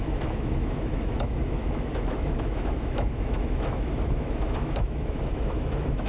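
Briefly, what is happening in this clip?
Car cabin noise while driving slowly on a wet gravel and dirt track in heavy rain: a steady low rumble of engine and tyres, with scattered sharp ticks of rain and grit striking the body and windshield.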